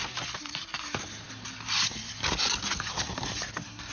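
Paper rustling and crinkling as a mini poster and album insert sheets are handled, with scattered light clicks and scrapes. The loudest crinkles come about two to three seconds in.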